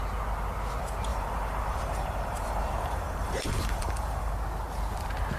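A golf club strikes a ball once, a single sharp click about three and a half seconds in, over faint steady outdoor background noise.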